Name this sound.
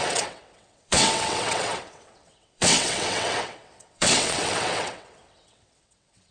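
revolver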